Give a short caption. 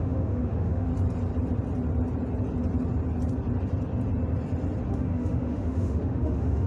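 Steady low mechanical hum, even in level, with a few faint level tones running through it.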